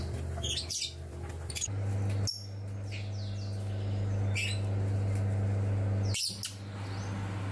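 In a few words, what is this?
lovebird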